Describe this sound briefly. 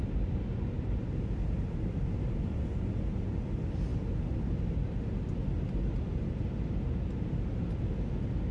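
Airbus A319 cabin noise: a steady, even rumble of engines and airflow that does not rise or fall.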